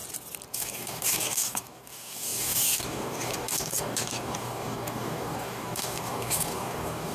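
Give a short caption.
Paper wrapper being torn and slid off a plastic drinking straw: crinkling and rustling with many small sharp clicks.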